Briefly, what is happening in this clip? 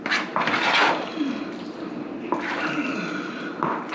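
Metal spoon folding chunky potato salad and dressing in a bowl: wet squelching, scraping strokes, with two sharp clicks of the spoon against the bowl.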